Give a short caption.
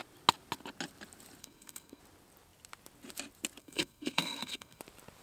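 Small wood fire crackling under a kettle.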